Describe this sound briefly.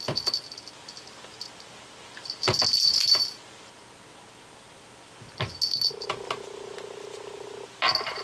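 A cat licking with a rasping tongue while its collar bell jingles in short bursts.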